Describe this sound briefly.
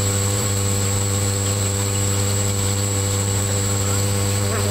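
Steady electrical mains hum, low and unchanging, with a thin high whine above it.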